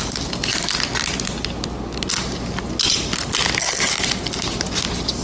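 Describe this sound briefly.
Foil trading-card pack being torn open, its wrapper crinkling.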